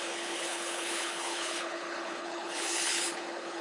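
A person slurping instant ramen noodles off chopsticks, with one loud slurp about two and a half seconds in and a sharp click just before the end, over a steady hiss and low hum.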